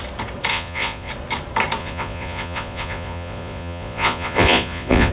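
Irregular light clicks and taps of a toggle clamp being hand-adjusted on a plywood table-saw jig, with a louder clack a little after four and a half seconds in.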